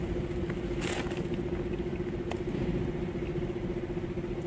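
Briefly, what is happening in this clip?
Cat crunching dry kibble, heard as small scattered clicks over a steady hum.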